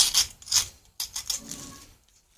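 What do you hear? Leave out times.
A small blade scraping a clay bread bar in quick, raspy strokes.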